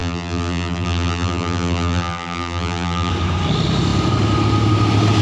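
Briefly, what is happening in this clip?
GEK-class diesel-electric locomotive 4036 gives a short horn blast.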